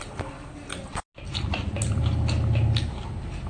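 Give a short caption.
A person eating pakhala, soaked rice, with tomato fry by hand, close to the microphone: chewing with many small mouth clicks.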